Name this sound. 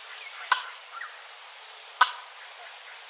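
insects and birds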